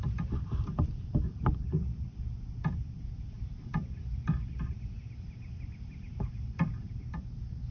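Small fishing boat on the water: a steady low rumble with scattered sharp clicks and knocks of gear on the boat.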